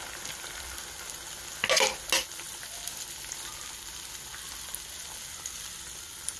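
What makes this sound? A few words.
frying pan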